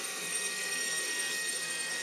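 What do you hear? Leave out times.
SMC Tornado 1000 dust collector running steadily, with the high whine of a Gesswein Power Hand 3 carving handpiece spinning a small diamond bit that grinds into the wood as the feathers are thinned.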